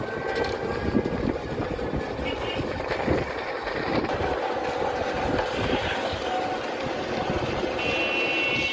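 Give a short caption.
Busy street traffic with vehicle horns honking.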